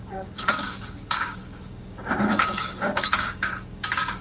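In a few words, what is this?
metal clinking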